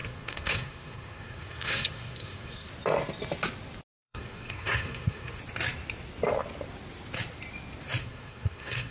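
Boti blade slicing through crisp red amaranth stalks: a string of sharp cutting snaps, roughly one a second, each a short crunch as a piece is chopped off.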